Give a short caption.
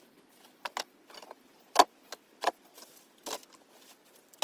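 Old wooden boards and scrap clattering and knocking as they are pulled loose and tossed onto a pile: irregular sharp knocks and rattles.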